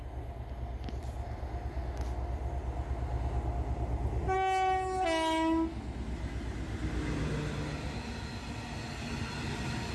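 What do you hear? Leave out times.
DB Class 60 diesel locomotive 60024 approaching, its Mirrlees eight-cylinder engine drone building.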